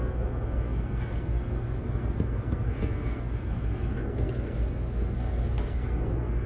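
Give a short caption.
Steady low mechanical rumble and hum, with a few faint metallic clicks as an adjustable wrench tightens the set screw of a fan blade hub onto a condenser fan motor shaft.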